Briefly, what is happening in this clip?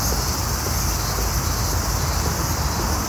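A steady, high-pitched chorus of insects shrilling from the vegetation, with a low rumble underneath.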